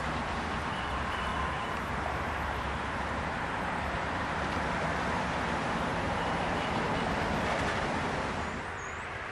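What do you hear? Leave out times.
Steady outdoor road-traffic noise.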